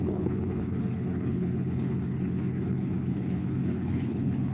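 2018 Ford F-150's engine idling steadily through a straight-piped exhaust with no mufflers or catalytic converters. It gives a low, steady, aggressive exhaust note.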